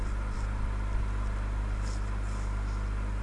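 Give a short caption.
Steady low hum with a few faint mouse clicks scattered through it.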